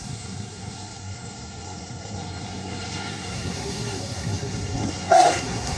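Approaching diesel locomotive whose low rumble grows louder, with one short, loud horn toot about five seconds in.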